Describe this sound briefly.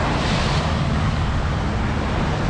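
Ocean surf breaking and washing up on a sandy beach.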